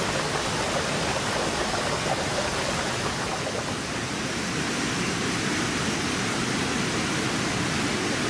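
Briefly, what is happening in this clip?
Steady rush of falling water from Shiraito Falls, where many thin cascades of spring water pour from between the lava layers down a mossy lava cliff, along with the streams running over lava rock below them.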